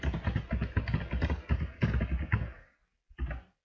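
Fast typing on a computer keyboard, a quick run of keystrokes that stops about three seconds in, followed by one short separate keystroke burst just after.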